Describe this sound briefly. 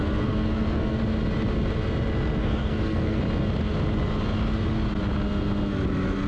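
Snowmobile engine running at trail speed.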